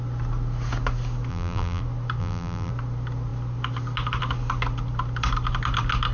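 Typing on a computer keyboard: a few scattered clicks, then a quick run of keystrokes in the second half, over a steady low hum.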